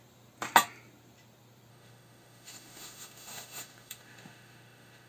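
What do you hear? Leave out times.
A knife slicing English cucumber on a cutting board: a few separate knocks of the blade.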